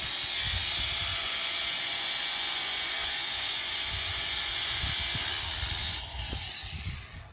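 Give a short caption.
Cordless angle grinder cutting through a steel rod.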